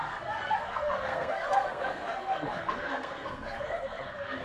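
An audience laughing and chuckling, many voices overlapping in a steady wash of laughter.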